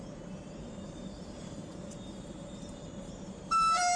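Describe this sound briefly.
Moroccan Z2M double-deck electric multiple unit passing close by.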